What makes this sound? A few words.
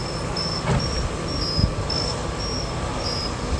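cricket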